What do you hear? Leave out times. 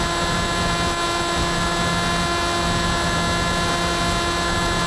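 Electric brushless motor and pusher propeller of an FX-61 Phantom flying wing running at steady cruise throttle: a steady whine at constant pitch, with air rushing over the airframe, heard from the onboard camera.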